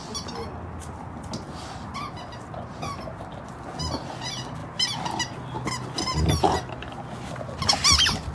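Dental chew toy squeaking again and again in short, high squeaks as a Rottweiler chews it, the loudest run of squeaks about seven and a half seconds in.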